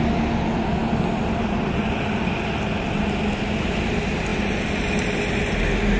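Highway traffic: heavy trucks' engines running and tyres on the road as they pass, with a deeper low rumble building near the end as a truck approaches.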